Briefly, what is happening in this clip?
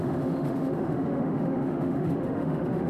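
Steady jet airliner cabin noise in flight: the constant drone of the engines and airflow heard from a window seat, unchanging in level.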